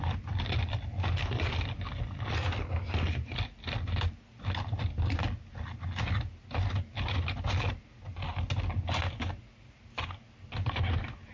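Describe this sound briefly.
Irregular plastic clicks and scrapes as a flat pry tool works along the seam of a Renault Laguna key card's plastic shell to open it, with handling knocks of the card against the fingers.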